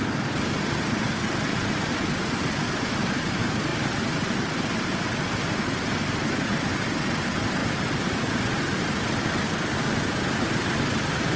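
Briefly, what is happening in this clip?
Virto C-Line VPM 1200 circular vibratory screen running steadily, its vibrating deck mixed with water and plastic-flake slurry splashing from the feed cone onto the screen.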